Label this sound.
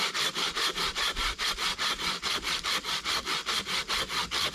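hand saw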